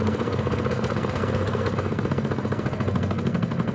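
Petter diesel engine running steadily with a fast, even exhaust beat. It is driving a water pump that has not yet picked up water, with air still in the pump.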